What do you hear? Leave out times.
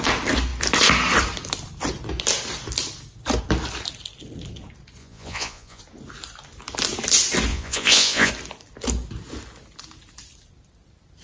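Hands squeezing, folding and pressing a large glossy slime, giving wet squelches and crackling pops of trapped air in irregular bursts, with two short pauses.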